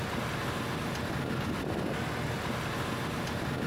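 Mercedes-Benz eActros electric truck rolling past slowly, mostly tyre and road noise, with wind on the microphone. A couple of brief louder swells come about one and a half seconds in and near the end.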